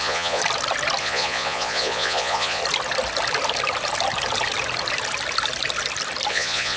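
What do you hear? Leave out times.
Shallow creek water trickling and splashing over rocks, faint and steady.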